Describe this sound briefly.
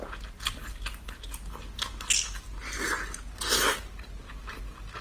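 Close-miked eating sounds: biting into, tearing and chewing braised chicken leg, with wet smacks and crunches and several louder bursts of biting. A steady low hum runs underneath.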